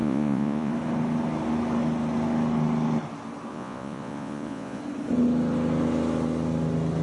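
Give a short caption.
Heavy diesel truck engine, a Cummins in a cab-over log truck, pulling steadily on the highway with a strong low hum of harmonics.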